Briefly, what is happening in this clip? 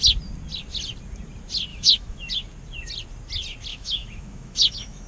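House sparrows chirping at the feeder.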